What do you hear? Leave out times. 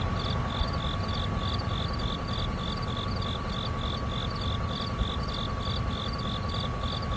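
Outdoor night ambience of insects chirping in an even, rapid pulse, over a steady whirring tone.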